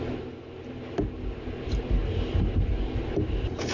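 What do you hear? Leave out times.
A spoon scooping cooked basmati rice from a glass bowl and knocking it onto a ceramic plate, with several sharp clicks and taps of metal on glass and plate.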